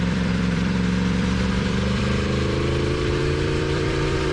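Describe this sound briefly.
2019 Yamaha R1's crossplane inline-four engine running at low cruising speed. Its note rises slowly and drops back several times as the throttle changes.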